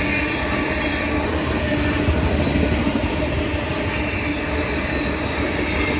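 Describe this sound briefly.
Loaded three-bay covered hopper cars of a potash unit train rolling past at speed: a steady rumble and rattle of wheels and cars on the rails.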